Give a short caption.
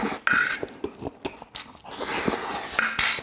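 A wooden spoon scrapes and clinks in a large bowl of bibimbap, with eating sounds.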